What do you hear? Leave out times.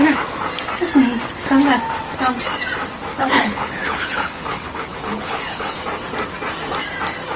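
Large dog panting while it stands in a shallow plastic paddling pool.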